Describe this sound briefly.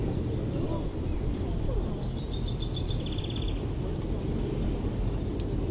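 Outdoor ambience.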